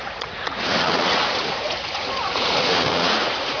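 Water splashing as a puppy swims into the shallows and wades out onto the shore, the splashing building up over a couple of seconds and peaking about three seconds in.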